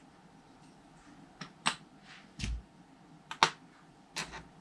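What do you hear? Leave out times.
Small plastic LEGO pieces clicking and tapping as they are picked up, set down on the table and pressed together.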